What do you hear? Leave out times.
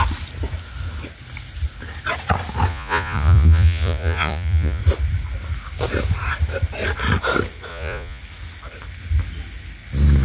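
Dog making short, irregular grunts and growls as it rolls and wriggles on its back.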